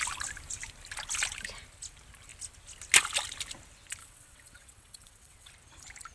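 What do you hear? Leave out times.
Shallow muddy water sloshing and splashing in irregular bursts as hands work through it.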